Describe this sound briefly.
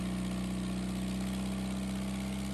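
Isuzu 4BD1 four-cylinder non-turbo diesel engine running on a test stand.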